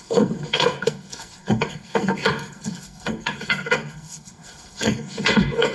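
A hand wrench backing out a loosened 15/16 mounting bolt on a truck's drive-axle air brake chamber: a series of short metallic rasping clicks, one every half second or so, with a short pause about two-thirds of the way through.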